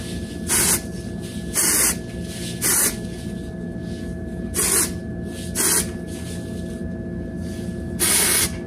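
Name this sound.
aerosol can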